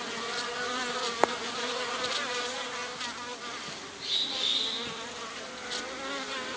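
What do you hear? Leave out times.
Honeybees from a colony nesting in a wall hive buzzing steadily, a dense hum whose pitch wavers slightly.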